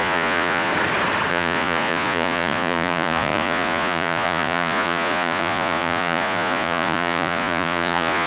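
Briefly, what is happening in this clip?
Small rocky creek running over stones and riffles: a steady rush of flowing water.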